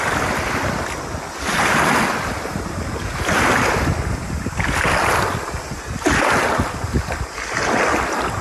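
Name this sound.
lake waves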